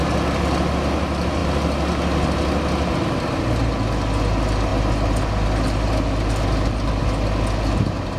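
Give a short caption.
Engine of a 1981 Massey Ferguson 850 combine running steadily as the combine moves slowly.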